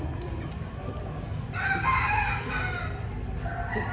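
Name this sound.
rooster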